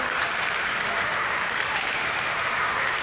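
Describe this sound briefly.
HO scale freight cars rolling past on model track: a steady rushing of small metal wheels on the rails, full of fine rapid clicks.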